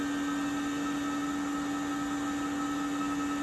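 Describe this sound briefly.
Liectroux window-cleaning robot: a few sharp handling knocks.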